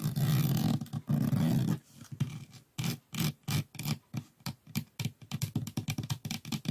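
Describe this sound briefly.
Fingers scratching and tapping quickly over the bumpy resin drills of a finished diamond painting.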